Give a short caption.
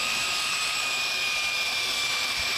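Power drill spinning an 800-grit sanding disc from a 3M headlight restoration kit against a plastic headlight lens: a steady motor whine over the rub of the sandpaper, its pitch drifting as the drill's speed changes.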